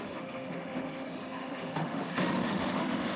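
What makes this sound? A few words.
water tower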